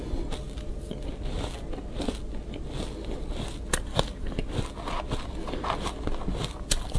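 Close-miked chewing of shaved ice topped with matcha powder: a dense run of small crackles and crisp crunches as the ice is bitten and ground, with a few sharper snaps about halfway through and near the end.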